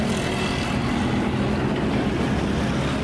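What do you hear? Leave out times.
Roadside traffic noise: a steady low engine hum, with vehicles passing by a few times.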